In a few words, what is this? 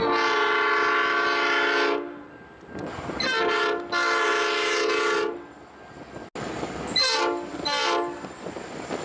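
train horn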